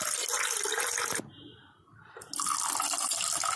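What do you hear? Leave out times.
Cold water poured in a steady splashing stream into a glass over ice cubes and mango concentrate.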